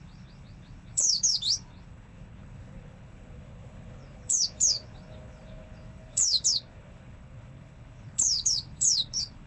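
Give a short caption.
White-eye (pleci) singing in the ngalas style.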